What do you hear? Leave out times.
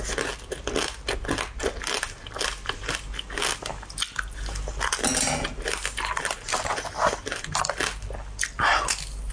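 Close-up crunching and chewing of frozen, sugar-glazed cherry tomatoes (tanghulu-style): the hard candy shell cracks in a rapid run of sharp crunches.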